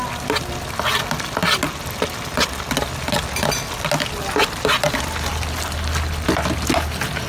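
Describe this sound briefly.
A spatula clacking and scraping against a metal pan while stirring octopus and shredded banana heart over a low, steady sizzle.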